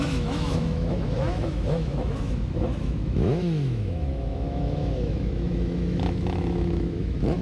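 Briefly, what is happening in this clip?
Sport motorcycle engines idling in a group while riders blip the throttle as they pull away: a string of quick revs that rise and fall.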